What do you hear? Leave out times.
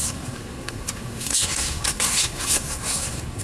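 Pages of a large hardcover book being turned one after another.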